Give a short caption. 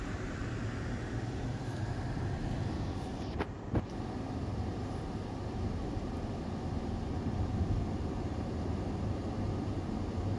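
Steady road noise of a moving car, a low rumble.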